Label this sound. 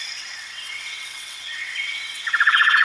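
bird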